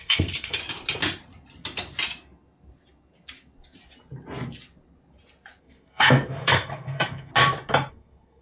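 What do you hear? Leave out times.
Stoneware utensils clinking against a stoneware utensil jar and each other as they are handled.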